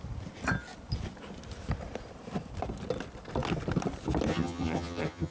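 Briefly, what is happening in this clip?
Irregular knocks, taps and rustling from camping gear being handled.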